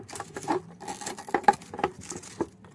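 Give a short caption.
Tearing, crackling and scraping as the paper cone and surround of a ceiling speaker are ripped and cut out by hand.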